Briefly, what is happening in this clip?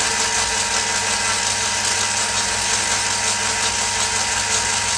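Vintage metal lathe running steadily, its motor and gearing giving a constant hum with a held whine over a broad hiss.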